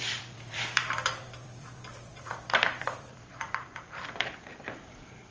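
Light, scattered clicks and rustles of hands handling copper desoldering wick and a soldering iron, over a steady low hum. The clicks thin out near the end.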